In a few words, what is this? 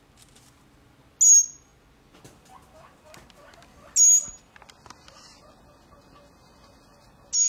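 mockingbird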